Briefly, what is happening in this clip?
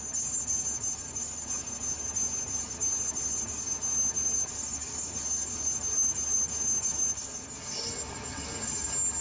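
Metal lathe turning a steel shaft, the cutting tool scraping the metal with thin, high, steady tones.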